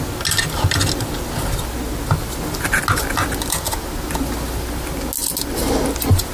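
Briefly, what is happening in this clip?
Small screws being fitted by hand into the metal housing of a car's rear wiper motor: scattered light clicks, taps and scrapes of metal parts and a hand screwdriver at irregular intervals.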